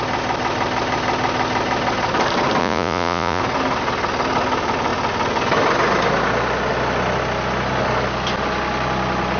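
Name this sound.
backhoe engine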